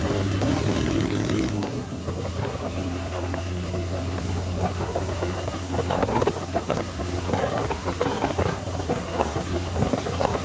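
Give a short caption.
Motorcycle engine running steadily while riding at road speed, with wind rushing over the phone's microphone.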